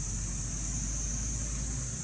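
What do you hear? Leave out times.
Steady, high-pitched drone of an insect chorus.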